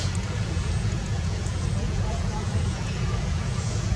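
Steady low outdoor rumble with faint background voices, and a brief noise at the very start.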